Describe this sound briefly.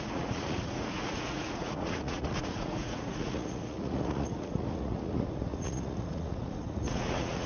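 Wind rushing over the microphone of a moving motorcycle.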